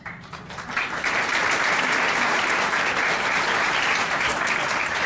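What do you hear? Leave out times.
Audience applauding.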